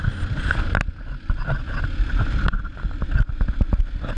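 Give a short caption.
Several motorcycle engines running steadily at low revs in a team display formation.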